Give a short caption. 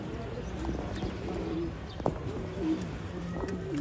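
Domestic flying pigeons cooing repeatedly, low warbling coos following one another.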